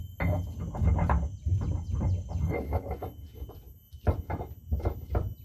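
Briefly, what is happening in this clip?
Irregular wooden knocks and clatter, with dull thumps, as firewood is handled to build up a cooking fire.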